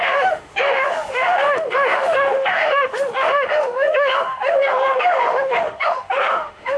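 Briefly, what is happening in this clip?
A pack of beagles baying at a wild boar held at bay ("au ferme"), the stationary bay that signals the boar has stopped and is being held by the dogs. Many voices overlap almost without pause, broken by a few short lulls.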